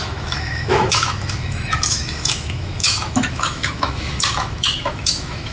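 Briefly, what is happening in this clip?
Close-up eating sounds: chewing, lip smacks and small clicks, off and on, as food is picked apart by hand and taken from a steel tray.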